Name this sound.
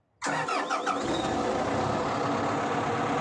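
excavator engine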